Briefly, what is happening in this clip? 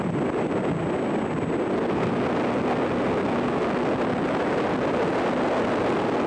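Steady rushing of wind on the microphone, with the faint drone of a ParkZone T-28 electric model plane's motor and propeller wavering in pitch as it flies.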